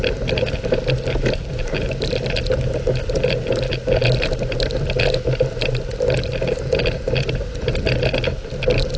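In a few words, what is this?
dog sled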